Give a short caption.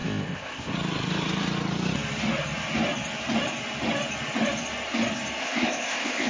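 Tow-truck crane's engine running, first as a steady low hum.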